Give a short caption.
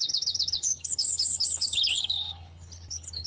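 Small songbirds chirping and calling, faint.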